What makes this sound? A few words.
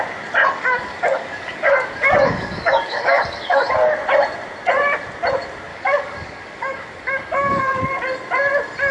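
dog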